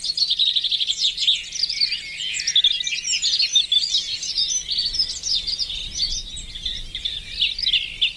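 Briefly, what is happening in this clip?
Small songbirds chirping and twittering, many quick calls overlapping with no break.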